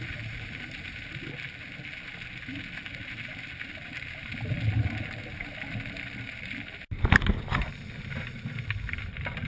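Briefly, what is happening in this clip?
Muffled underwater noise through a camera's waterproof housing on a scuba dive.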